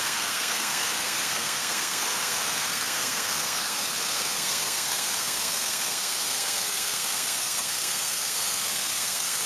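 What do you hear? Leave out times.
Water rushing over rock slabs and down a stepped waterfall: a steady rushing hiss.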